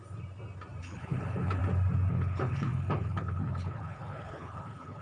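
A motor vehicle engine running nearby, swelling louder about a second in and then easing off, with a few light clicks over it.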